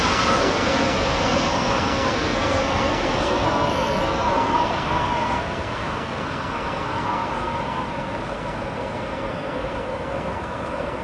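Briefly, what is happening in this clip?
Airbus A319 airliner on final approach flying low overhead.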